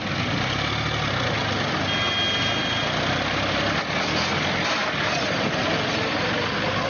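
John Deere 5038 D tractor's three-cylinder diesel engine running steadily under load, pulling a trailer heaped with sand. A brief high tone sounds about two seconds in.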